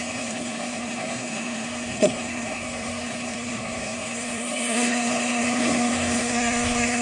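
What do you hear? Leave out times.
Metal lathe running with a steady whine from its spindle drive.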